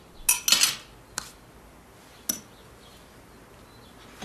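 A few light clinks of dishes and cutlery: about four short, sharp strokes in the first three seconds, some with a brief ring.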